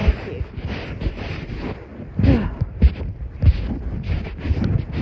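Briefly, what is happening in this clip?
Hoofbeats of a ridden horse on a dirt trail, heard as irregular knocks, mixed with clothing rubbing against the body-worn camera's microphone.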